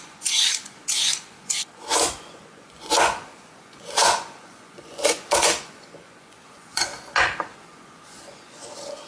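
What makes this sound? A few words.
knife chopping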